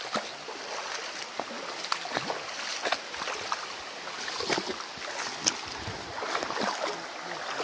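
Water of a shallow, stony stream rushing and splashing, with many irregular small splashes and knocks.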